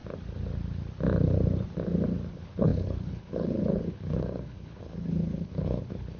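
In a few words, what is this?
cat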